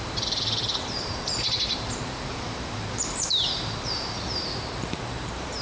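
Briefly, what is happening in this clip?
Small birds calling.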